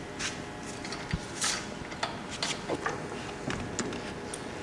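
Light, irregular metal clicks and scrapes of lug nuts being threaded onto wheel studs and turned with a lug wrench.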